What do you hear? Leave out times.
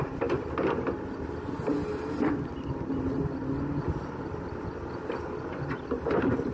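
Kato crawler excavator's diesel engine running under hydraulic load as the bucket digs and swings wet mud, with frequent sharp clanks and knocks from the bucket and boom linkage.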